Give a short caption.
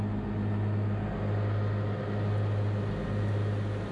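Massey Ferguson 6180 tractor's straight-piped six-cylinder diesel engine running at steady working revs under mowing load: a deep, even drone with no let-up.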